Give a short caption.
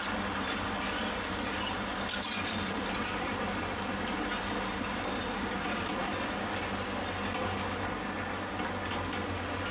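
Heavy demolition machinery, a tracked mobile crusher and excavators, running with a steady engine drone. Scattered sharp knocks and clatters of concrete rubble sound through it.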